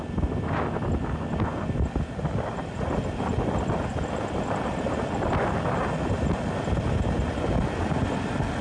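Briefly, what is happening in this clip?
Can-Am ATV engine running at a steady cruise along a gravel road, with tyre rumble and wind buffeting the microphone.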